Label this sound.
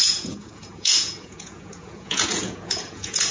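sewing tools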